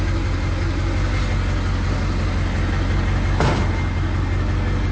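Vehicle engine idling steadily, with one sharp knock about three and a half seconds in.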